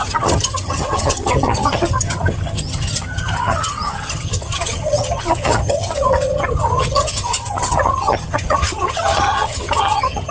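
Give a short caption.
A house full of caged laying hens clucking, with many short calls overlapping throughout, and scattered light clicks.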